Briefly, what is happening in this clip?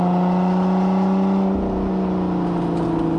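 Engine of a track-day vehicle heard onboard through a lap.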